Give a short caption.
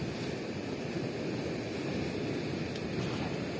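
Fast, turbulent river water rushing and churning in a steady roar of foaming white water.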